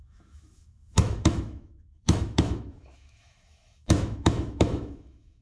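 A claw hammer drives a steel stud protector plate onto a wooden wall stud. There are about ten sharp blows in groups of two or three, with short pauses between the groups.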